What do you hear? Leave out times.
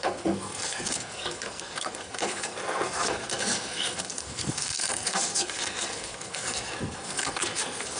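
Irregular scraping, crinkling and clicking of thin sheet metal as a round metal vent collar is worked by hand into a hole in a sheet-metal panel and its edges are crimped with the fingers.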